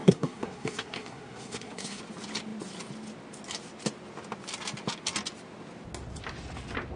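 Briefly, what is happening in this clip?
Magazine pages and loose paper cut-outs rustling and crackling as they are handled, shuffled and laid down on a desk.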